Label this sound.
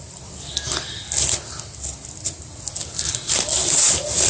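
pantyhose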